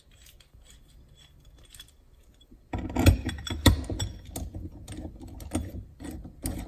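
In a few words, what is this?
bearing puller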